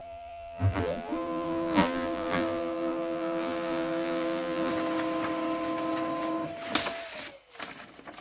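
HP Laser 137fnw laser printer printing a one-page report: its motors spin up with a rising whine, run with a steady whine of several pitches and a few clicks, then wind down about six and a half seconds in with a sharp click.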